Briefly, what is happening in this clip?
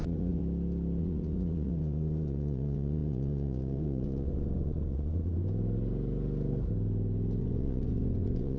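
Side-by-side UTV engine driving along a dirt trail, its pitch rising and falling several times as the throttle is worked, with steadier stretches between.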